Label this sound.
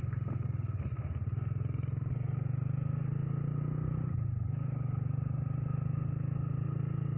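motorcycle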